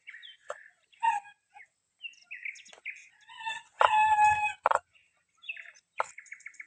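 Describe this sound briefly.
Birds chirping and calling.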